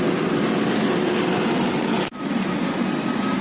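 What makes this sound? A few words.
traffic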